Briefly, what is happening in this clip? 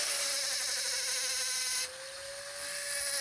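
Electric angle grinder running.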